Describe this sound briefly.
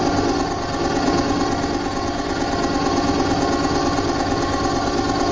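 Accordion reeds holding a dense, sustained cluster chord, with a fast, even rattling flutter running through the tones.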